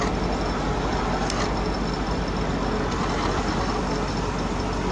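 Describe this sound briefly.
Steady road traffic noise.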